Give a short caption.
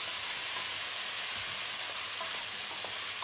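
Beef pieces and sliced onions frying in oil in a stainless steel pot: a steady sizzle with a wooden spatula stirring, and a few sharp knocks.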